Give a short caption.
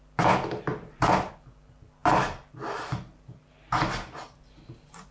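Kitchen knife cutting raw potatoes into wedges on a wooden cutting board.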